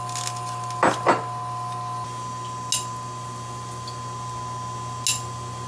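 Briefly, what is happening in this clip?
Steady hum of an induction cooktop heating a pan, with sharp clinks of a metal spoon and glass jar against dishes.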